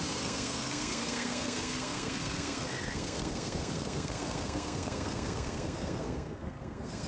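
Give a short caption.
Muscle car's V8 engine accelerating and running at speed under heavy wind and road noise, heard from a camera mounted low on the car's side.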